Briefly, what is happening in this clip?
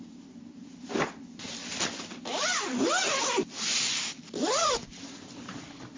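Close-up packing handling sounds: small plastic gadgets picked up and set down with sharp clicks and taps, fabric rustling as a towel is folded into a pouch, and rasping zipper pulls.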